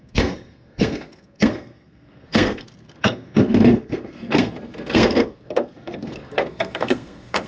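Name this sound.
hatchet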